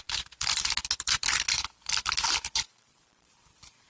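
Plastic bags and tissue paper crinkling and rustling as they are handled, a quick run of small crackles that stops about three seconds in.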